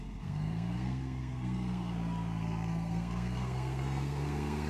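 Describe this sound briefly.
John Deere 5050D tractor's diesel engine revved hard and eased off over and over, its pitch rising and falling several times, while driven in reverse gear to lift the front end in a stunt.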